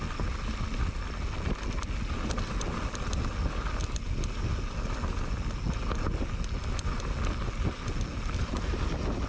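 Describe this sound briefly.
Wind buffeting the microphone of a mountain bike's handlebar camera as the bike rolls down a dirt trail, over a steady rumble and a continual clatter of small knocks and rattles from the tyres and bike on the rough ground.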